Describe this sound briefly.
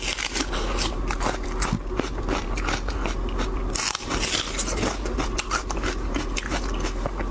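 Close-miked chewing of shrimp topped with fish roe and cilantro: a dense run of wet clicks and crackles, over a steady low hum.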